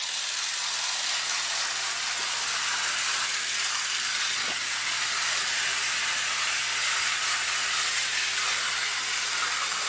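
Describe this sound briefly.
Cheap model steam locomotive's small electric motor and gearing running at full throttle: a steady, pretty loud hissing whir.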